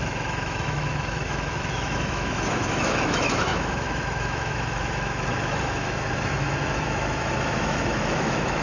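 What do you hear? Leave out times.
Motor scooter riding along a road: its engine hums steadily under wind and road noise. A few brief louder swells come from passing traffic or bumps.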